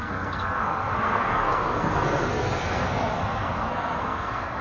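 A vehicle passing at a distance: a broad noise swells for about two seconds, then fades, over a steady low hum.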